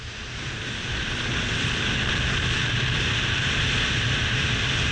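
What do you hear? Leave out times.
Center-console boat with an outboard motor running at speed across open water.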